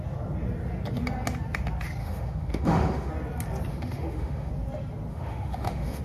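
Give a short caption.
Small clicks and a brief rustle from a tube of hair colour being handled and uncapped, over a low steady room hum.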